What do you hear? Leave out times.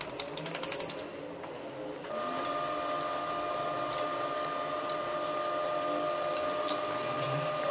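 Kachoris deep-frying in hot ghee in a karahi: steady sizzling with many small crackles.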